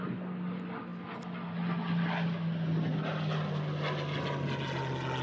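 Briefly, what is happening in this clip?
Propeller-driven piston aircraft flying low past the airfield.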